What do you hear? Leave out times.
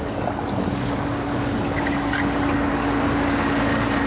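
A car driving past on paving.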